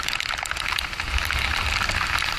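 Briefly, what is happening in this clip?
Heavy rain: a dense, continuous crackle of raindrops striking close to the microphone on a moving motorcycle, over a steady low rumble.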